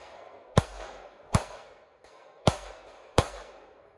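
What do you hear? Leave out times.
Handgun shots on an IPSC practical shooting stage: about ten loud cracks, mostly in quick pairs, each trailing off in an echo.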